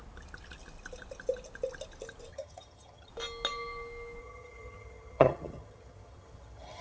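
Red wine glugging out of a bottle into a wine glass in a run of small gurgles. About three and a half seconds in, a clink sets the glass ringing with a clear tone for about two seconds. Near five and a half seconds, a single knock as the bottle is set down on the table.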